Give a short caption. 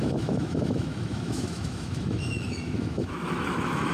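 A diesel truck engine running steadily, with men's voices over it.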